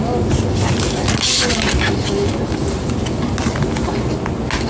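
Paper sheets being handled on a desk: sliding and rustling, with scattered light taps and clicks and a louder rustle about one and a half seconds in.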